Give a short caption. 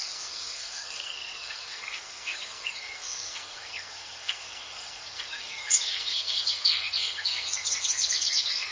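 Birds calling in woodland, several overlapping, with short rising chirps and quick trills repeating throughout.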